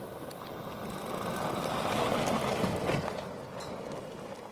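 Jeep Grand Cherokee driving down a dirt track and passing close by, its engine and tyres on loose dirt and gravel. The sound grows louder to a peak a little past halfway, with a few sharp clicks, then fades as it drives away.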